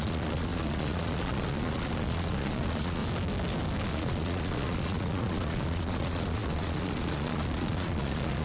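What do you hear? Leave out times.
Loud, steady, harsh noise with a low rumble, unchanging throughout, with no clear tones, beat or voices.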